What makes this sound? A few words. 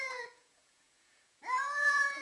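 cat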